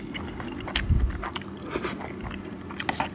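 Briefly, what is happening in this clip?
Close-up eating of thick jjajang cup noodles.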